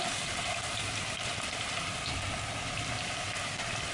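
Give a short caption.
Sliced onion frying in hot oil and ghee in a nonstick pan: a steady sizzle, with a wooden spatula stirring and tapping against the pan now and then.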